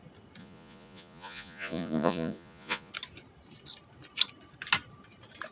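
Sheet-metal chassis and parts of a dismantled car stereo being handled: a short metallic clatter about two seconds in, then a few sharp separate clicks.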